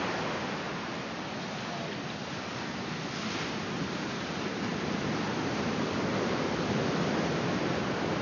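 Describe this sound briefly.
Sea surf washing onto the beach.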